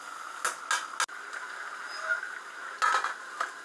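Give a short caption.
Metal clicks and clanks of a pressure cooker and its lid being handled and closed.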